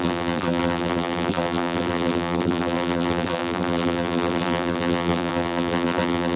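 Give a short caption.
LG Direct Drive 6 Motion front-loading washing machine (FH4U2VCN) tumbling its wash load in sudsy water.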